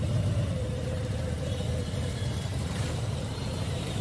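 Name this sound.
motorcycle engine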